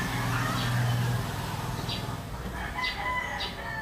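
Chalk scratching on a chalkboard in short strokes as a letter is written, with long held bird calls in the background.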